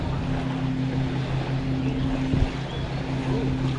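Small boat's motor running steadily at low speed, a low even hum, with wind noise on the microphone. A single knock about two and a half seconds in.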